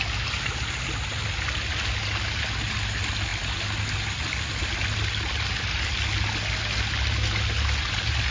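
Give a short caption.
Small rock waterfall of a garden koi pond splashing and trickling steadily into the pond.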